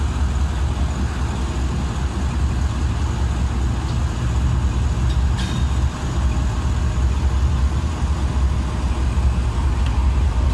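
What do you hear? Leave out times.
GE U40 diesel-electric locomotive pulling a passenger train out of the station and passing close by: a steady low engine rumble that grows a little louder.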